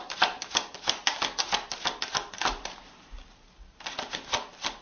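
A tarot deck being shuffled by hand: a quick run of cards clicking and slapping together, with a short pause about three seconds in before the shuffling starts again.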